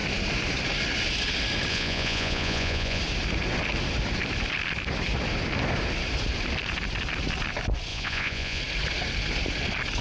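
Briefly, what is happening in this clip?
A 4x4 driving on an unpaved mountain track: a steady rushing noise of wind on the microphone and the vehicle running.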